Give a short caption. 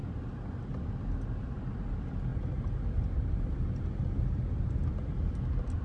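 Car engine and road noise heard from inside the cabin while driving: a steady low rumble.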